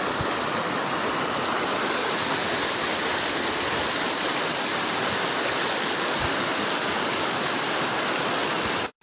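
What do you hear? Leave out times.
Mountain stream rushing over rocks and pouring into a pool, a steady rushing noise.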